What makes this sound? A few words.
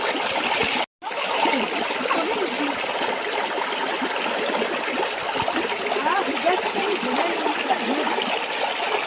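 stream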